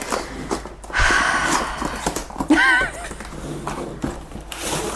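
Packaging and a returned laptop being handled: rustling and knocks, with a sudden loud rip or scrape about a second in and a brief wavering squeal about two and a half seconds in.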